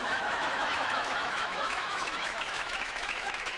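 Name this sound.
audience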